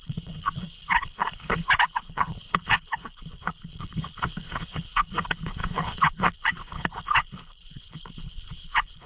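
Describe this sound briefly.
Footsteps on a paved path, over a steady high-pitched drone and many short croaking animal calls from the surrounding vegetation.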